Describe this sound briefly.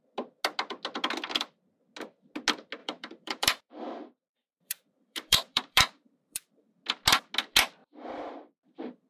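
Small magnetic balls clicking sharply as they snap together one at a time, irregularly spaced.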